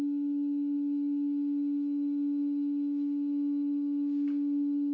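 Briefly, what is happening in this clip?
A steady, loud 287 Hz sine test tone (near D4) from a signal generator app, played through a loudspeaker, with faint overtones. It is held unbroken, as a test signal for measuring how much a tuned Helmholtz absorber panel cuts that frequency.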